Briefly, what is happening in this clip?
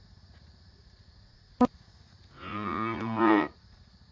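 Water buffalo mooing.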